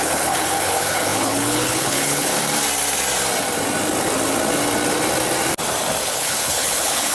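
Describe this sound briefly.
1958 Zündapp Bella R154K scooter's single-cylinder two-stroke engine running while being ridden.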